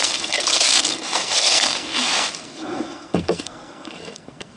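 Footsteps crunching through dry leaf litter, loudest in the first two seconds and then fading, with one brief short cry about three and a half seconds in.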